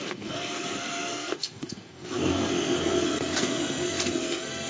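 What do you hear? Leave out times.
Cordless drill boring a hole through a small block of wood.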